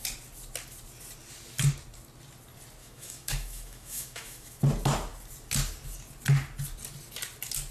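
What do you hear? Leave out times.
A stack of baseball cards being flipped through by hand: irregular snaps and slaps of card stock against card stock, some much louder than others, over a steady low hum.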